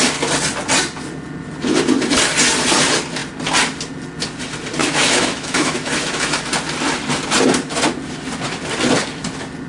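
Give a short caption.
Wrapping paper, tissue and plastic packaging rustling and crinkling in repeated swishes as a present is unwrapped and handled.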